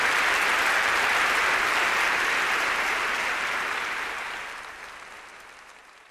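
Audience applauding, steady at first and then fading away over the last few seconds.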